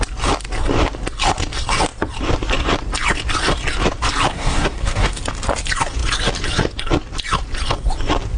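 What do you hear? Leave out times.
Close crunching of snowy white freezer ice being bitten and chewed: a dense, continuous run of crackling crunches.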